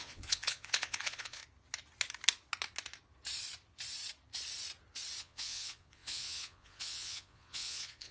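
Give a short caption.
Aerosol can of Duplicolor copper wheel coating spraying paint onto a wheel. First come a few sharp clicks and rattles.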